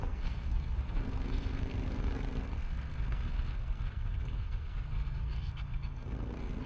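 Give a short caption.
Cruiser motorcycle engine running at a standstill.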